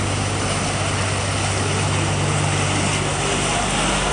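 Open canal tour boat's motor running with a steady low hum as the boat comes up and passes beneath. The hum shifts in pitch about three and a half seconds in, over a wash of wind and water noise.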